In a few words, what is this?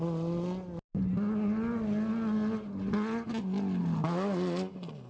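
race vehicle engine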